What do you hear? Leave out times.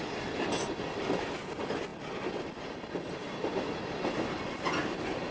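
Coal hopper cars of a BNSF coal train rolling past close by: a steady rumble of steel wheels on rail, with scattered clicks and clacks as the wheels pass over the track.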